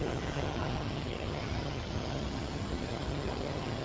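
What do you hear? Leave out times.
Steady rumbling road and engine noise of a moving vehicle, with no distinct events.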